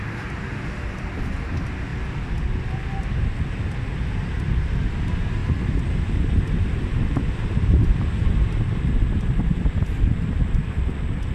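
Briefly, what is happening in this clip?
Wind buffeting the microphone of a phone carried on a moving electric motorcycle.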